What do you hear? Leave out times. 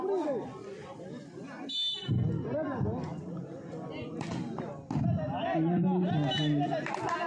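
Crowd of spectators talking and shouting over one another.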